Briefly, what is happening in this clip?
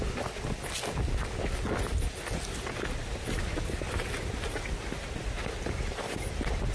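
Footsteps of a person walking down a grassy dirt path, irregular steps over a steady low rumble.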